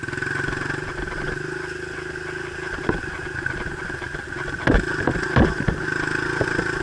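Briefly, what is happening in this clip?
A dirt bike engine idling steadily.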